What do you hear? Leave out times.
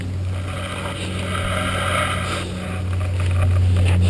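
A boxer puppy chewing a clothes peg close to the microphone: scattered sharp clicks and scraping of the peg against its teeth and the grass.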